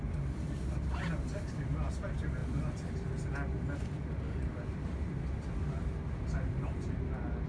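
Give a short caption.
Steady running rumble of a Class 170 Turbostar diesel multiple unit, heard from inside the passenger saloon as the train travels along the line.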